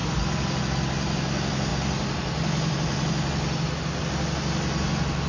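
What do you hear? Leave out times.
Bus engine running with a steady low drone, heard from inside the passenger cabin, with a faint high whine above it.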